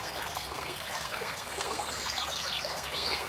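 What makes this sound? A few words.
stream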